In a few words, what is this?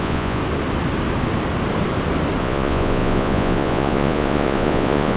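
river rapids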